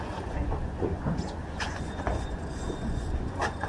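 Steady low rumble aboard a small fishing boat on the water, with a few sharp clicks and knocks from gear on deck.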